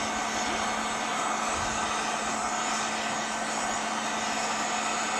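Battery-powered blower fan running steadily with a constant low hum, forcing air through a pipe into the burning charcoal of a pit forge to bring it up to forging heat.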